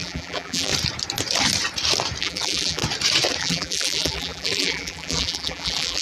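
Footsteps through pine-forest undergrowth of dry needles, twigs and low shrubs, crunching at a steady walking pace, about one and a half steps a second, with a few sharp snaps.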